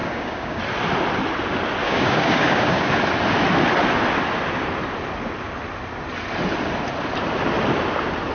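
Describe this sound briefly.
Small waves breaking and washing up a sandy beach.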